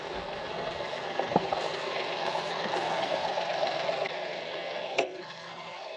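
Compact tractor engine idling steadily, with a few sharp clicks. The loudest comes a little after four and a half seconds in, and the engine sound is quieter after it.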